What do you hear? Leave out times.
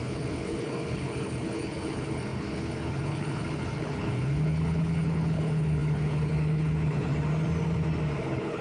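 Boeing 787 airliner's jet engines running on the ramp: a steady roar with a thin high whine.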